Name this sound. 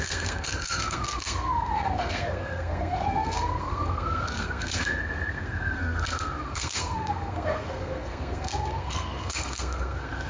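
puzzle cube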